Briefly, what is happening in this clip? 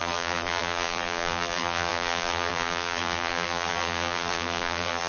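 Steady, even rushing hiss like heavy rain, with no rhythm or tune: a soothing noise track for a colicky baby.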